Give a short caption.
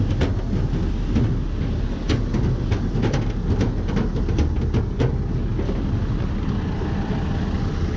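Loud, steady rumble of airport apron noise from jet aircraft and ground vehicles.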